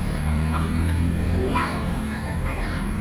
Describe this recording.
In the square, in front of the temple, Small village, Traffic Sound, A group of children playing games